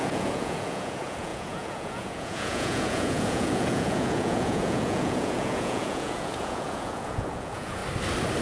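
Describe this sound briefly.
Sea waves breaking and washing up a pebble beach.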